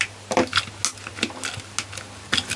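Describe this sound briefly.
Scattered clicks, taps and scrapes of a Dyson V10 cyclone assembly's plastic clips and housing being pried with a thin metal tool and twisted apart by hand.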